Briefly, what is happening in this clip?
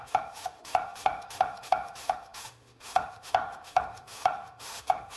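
Kitchen knife finely shredding a head of cabbage on a wooden cutting board.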